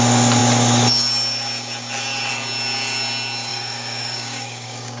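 Table saw running with a steady hum while a sheet of polycarbonate (Lexan) is fed through the blade to rip it to width. The sound is loudest for about the first second, then drops and keeps fading.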